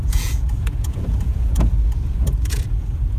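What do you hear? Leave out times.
A car's engine and road rumble heard inside the cabin while driving slowly, steady and low.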